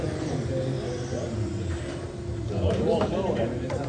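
Indistinct voices in a large hall, with a man's voice clearest about three seconds in. Over them runs the faint, rising and falling high whine of electric RC touring cars racing on the carpet track.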